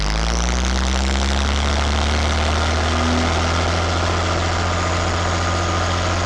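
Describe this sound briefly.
Zetor Crystal 16145 Turbo tractor's six-cylinder turbo diesel running as it drives, heard from the bonnet beside the exhaust stack, with a high whine over the engine note.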